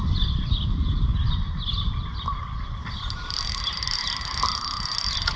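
Spinning reel being cranked to wind in a small hooked snapper, with repeated light mechanical ticks over a steady low rumble.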